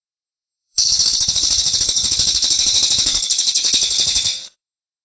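A songbird's loud, high-pitched trill: a very fast, even run of repeated notes that starts abruptly about a second in and breaks off after about three and a half seconds.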